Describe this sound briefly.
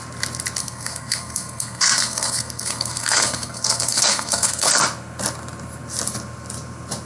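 Trading card pack wrappers being torn open and crinkled by hand.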